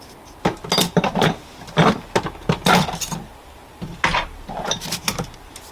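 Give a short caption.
Small hard objects being handled on a workbench.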